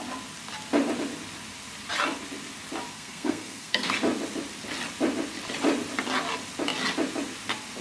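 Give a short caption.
Wooden spatula scraping and stirring a blended spice-and-tomato paste as it sautés in a wok, over a steady low sizzle.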